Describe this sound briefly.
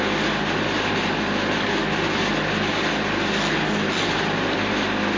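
Wood-Mizer portable band sawmill running, its Yanmar diesel engine holding a steady hum with an even mechanical noise over it.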